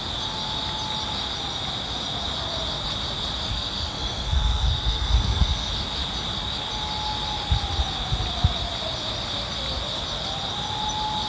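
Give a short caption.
Steady night chorus of crickets, a continuous high trill.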